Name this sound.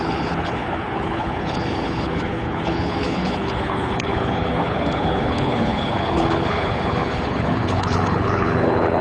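light rail train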